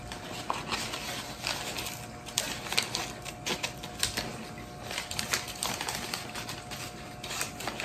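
Scissors snipping and paper crinkling as a paper wrapping is cut open by hand: a run of faint, irregular clicks and rustles.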